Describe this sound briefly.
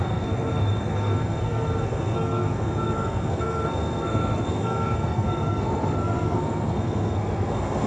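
Drillship engine-room machinery running.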